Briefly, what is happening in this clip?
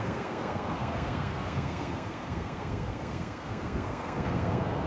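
Wind buffeting the microphone outdoors.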